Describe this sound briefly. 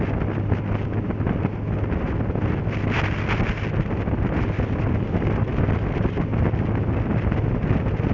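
Motorcycle on the move: wind rushing over the microphone with a steady engine hum and road noise underneath. A few brief louder gusts break in.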